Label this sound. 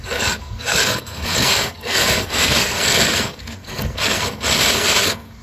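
scraping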